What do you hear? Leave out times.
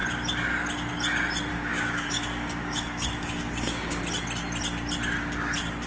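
A deer grazing, its cropping of grass heard as faint crisp clicks and tearing sounds. A bird calls in short quick runs of notes several times, over a steady low hum.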